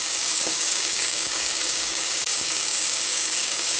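Chicken tenderloins sizzling steadily in bacon fat in a frying pan, a high, even hiss of frying.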